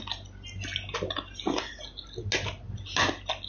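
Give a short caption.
Close-up eating sounds: small wet mouth clicks of chewing.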